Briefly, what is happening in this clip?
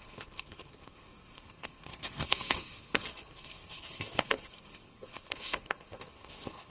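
Printed paper inserts being handled and a folded lyric sheet opened out.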